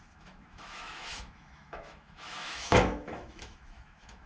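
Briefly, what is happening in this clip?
Plastic body-filler spreader working red glazing putty onto a car's primered quarter panel.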